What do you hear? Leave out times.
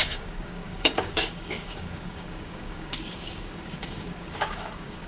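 Slotted steel spoon scraping and clinking against a steel kadhai as boiled bitter gourd pieces are scooped out of their cooking water.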